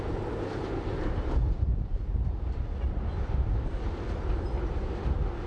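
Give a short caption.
Heavy diesel dump trucks running with their tipper beds raised, soil and rock sliding out of the beds onto the ground: a loud, continuous low noise that changes abruptly a few times.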